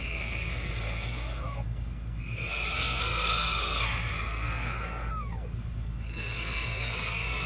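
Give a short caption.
Cockatoo hissing next to a person's ear.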